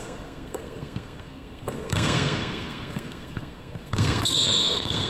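Basketball bouncing on a hardwood gym floor, with scattered sharp knocks and two louder impacts that ring on in the hall, about one and a half seconds in and again about three and a half seconds in. A brief high squeak follows the second impact.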